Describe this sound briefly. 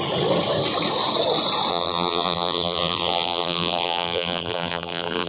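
Tubewell water gushing from a large outlet pipe into a concrete tank.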